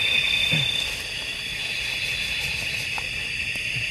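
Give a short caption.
A steady, high chorus of night insects.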